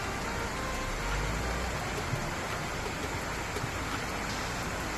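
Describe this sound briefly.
Jeep Wrangler Rubicon wading through a shallow creek: a steady wash of splashing water over the engine's low running.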